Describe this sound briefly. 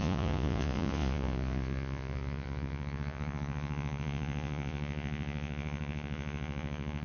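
Kohler engine on a Woodland Mills HM130 portable bandsaw mill running at full throttle while the blade saws through a red pine log.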